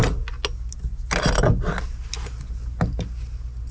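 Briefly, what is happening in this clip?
Metal hand tools, pliers and a cordless drill fitted with a hole saw, clinking and clattering as they are picked up and set down on the wooden top plate: irregular sharp clicks and clanks over a steady low hum.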